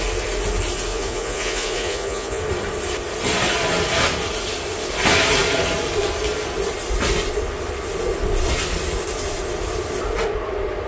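Stick welding with a portable inverter arc welder: the electrode's arc crackling and hissing steadily as a bead is laid on steel pipe, stopping about ten seconds in. A steady hum runs underneath.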